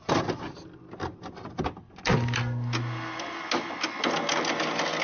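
A run of sharp mechanical clicks and knocks, irregularly spaced, with a short steady hum about two and a half seconds in.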